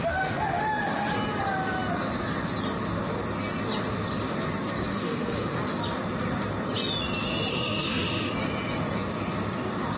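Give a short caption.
Small birds chirping over and over in short high notes, with a faint steady high tone underneath.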